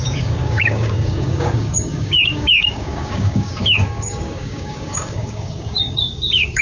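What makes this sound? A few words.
bulbul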